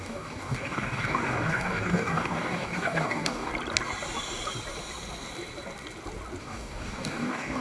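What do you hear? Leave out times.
Scuba diver breathing through a regulator underwater: a hissing inhale.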